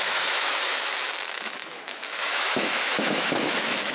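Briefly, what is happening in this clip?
Fireworks display.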